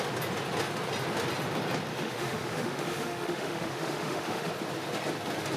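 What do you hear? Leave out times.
A train running past steadily, its wheels clattering on the rails, with a continuous rumble and many irregular clicks.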